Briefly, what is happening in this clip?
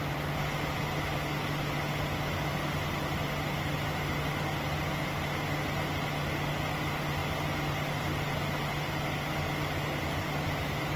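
Steady cockpit noise of a jet aircraft in cruise at high altitude: an unbroken rush of air with a constant low hum and a thin high whine over it.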